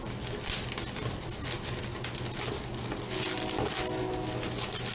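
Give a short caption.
Plastic bubble wrap crinkling and crackling as a taped parcel is handled and cut open.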